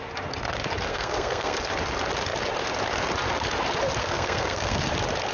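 A flock of racing pigeons bursting out of transport crates and taking off, a dense clatter of flapping wings starting about half a second in.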